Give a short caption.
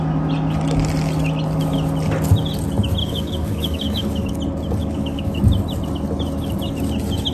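A brood of young black chicks peeping: many short, high, slightly falling peeps in quick succession, over a low steady hum.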